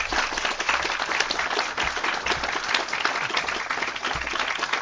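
Audience applauding: a dense, even clatter of many hands clapping.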